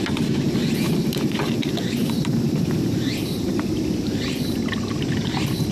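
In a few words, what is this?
ice cubes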